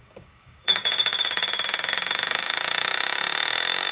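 An alarm bell ringing loudly with a rapid, even rattle of strokes. It starts suddenly about a second in after a faint click, then rings steadily on one high pitch.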